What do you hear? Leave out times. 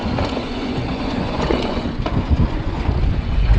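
Mountain bike riding fast down a dirt trail, heard from a handlebar-mounted camera: tyres crunching over dirt.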